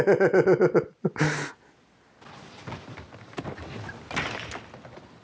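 A man laughing heartily in quick, even bursts for about a second, then a short breath. After a brief gap come a few faint knocks and thuds under quiet background sound.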